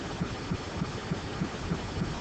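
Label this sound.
ticking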